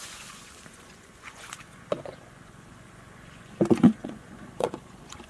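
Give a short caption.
Water splashing and sloshing in irregular bursts as a plastic basin scoops muddy water in a shallow pool.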